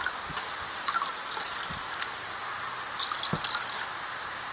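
Champagne being poured from the bottle into flutes: a steady pouring and fizzing, with small ticks scattered through it.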